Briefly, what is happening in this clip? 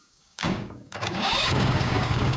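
Briggs & Stratton Vanguard engine cranking on its electric starter, worked from a remote starter switch.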